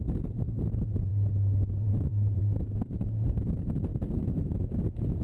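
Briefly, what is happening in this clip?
1997 Mazda Miata's 1.8-litre four-cylinder engine running hard on a race track, with tyre and wind noise from the open cockpit.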